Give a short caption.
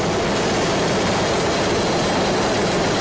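Steady rushing engine and airflow noise of an aircraft in flight, heard from on board.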